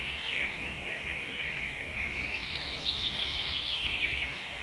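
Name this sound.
songbird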